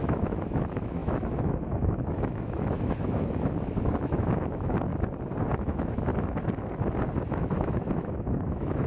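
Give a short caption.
Passenger train running, heard from an open coach window: rumble of wheels on the track and wind on the microphone.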